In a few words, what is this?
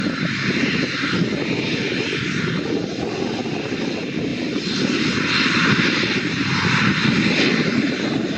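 turboprop engine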